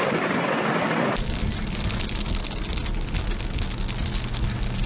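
Steady rain. About a second in it changes to rain on a car's windshield heard from inside a moving car, over a steady low rumble of the car on the wet road.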